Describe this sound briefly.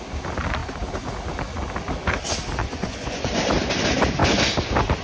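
Passenger train running along the line, heard from an open carriage window: the wheels clatter and click over the rails amid steady running noise.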